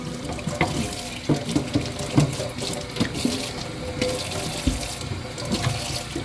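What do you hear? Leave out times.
Kitchen tap running into a sink while things are washed, with frequent clinks and knocks of items handled under the water.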